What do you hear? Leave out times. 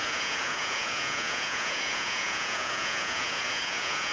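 Off-road dirt bike engine running under way on a hillside trail, heard as a steady, loud, rushing noise mixed with wind over the microphone.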